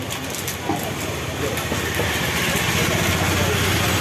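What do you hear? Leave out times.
Busy shop ambience: indistinct voices of people talking in the background over a steady low rumble.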